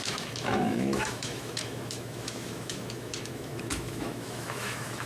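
A Siberian husky gives a short whine about half a second in, amid scattered light clicks and taps.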